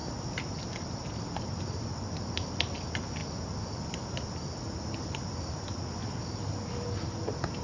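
Irregular sharp taps of pileated woodpeckers pecking and prying at an ash trunk for ash borer larvae, one louder than the rest near the end, over a steady high insect chorus.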